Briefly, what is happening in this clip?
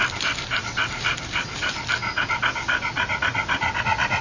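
A dog panting with its mouth open, quick breaths in an even rhythm.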